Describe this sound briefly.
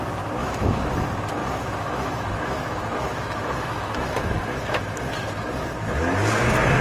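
Rally car engine idling, heard from inside the cabin.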